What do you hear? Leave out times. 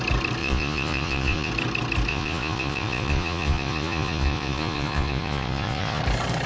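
Volvo D5 five-cylinder turbo-diesel starting after its timing has been set and the engine reassembled.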